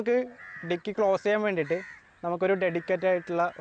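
A man's voice speaking, with a few drawn-out syllables and short pauses.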